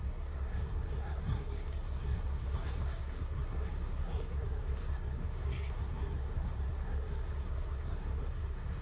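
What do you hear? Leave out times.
Large truck engine idling steadily, a loud, low, even rumble.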